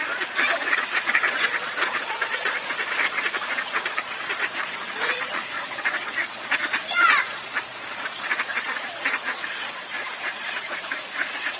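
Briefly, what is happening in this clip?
Mallards and Canada geese calling together on the water: a dense, continuous clamour of quacks.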